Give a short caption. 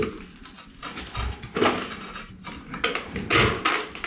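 A large ceramic wall tile being handled and shifted into position against the neighbouring tiles and the wall, with faint irregular scrapes and light knocks of tile edges and gloved hands.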